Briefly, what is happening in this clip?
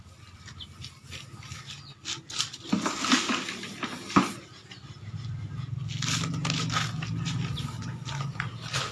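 Hand and cloth rubbing over freshly sanded body filler on a car door: soft, scattered scraping and wiping strokes.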